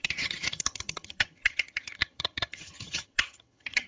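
Fingernails tapping, clicking and scratching on small plastic objects held close to the microphone: a fast run of sharp clicks, thinning out after the first second and a half.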